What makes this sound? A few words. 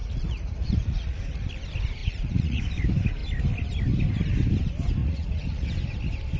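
birds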